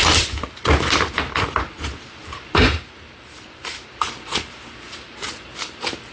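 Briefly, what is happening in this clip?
A deck of tarot cards shuffled by hand, in irregular flurries of quick card clicks and flicks.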